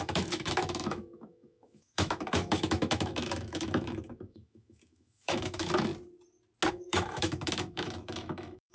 Sound effects > Objects / House appliances
Plastic bottle - Fall
A hard plastic bottle bounces on the ground. This sound can be used to toss a bottle into a recycling bin, and it works quite well. * No background noise. * No reverb nor echo. * Clean sound, close range. Recorded with Iphone or Thomann micro t.bone SC 420.